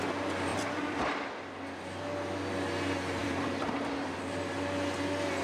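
Hitachi Zaxis 470 hydraulic excavator's Isuzu six-cylinder diesel running steadily with a low hum and a higher level tone over it, and a single knock about half a second in.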